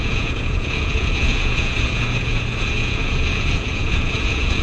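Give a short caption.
Motorcycle engine running at road speed, with wind rushing over a helmet-mounted microphone.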